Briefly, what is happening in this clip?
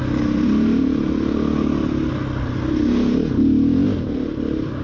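KTM 500 dual-sport motorcycle's single-cylinder four-stroke engine running close to the microphone while riding, its pitch rising and falling as the throttle is rolled on and off, with a few brief dips where it is let off.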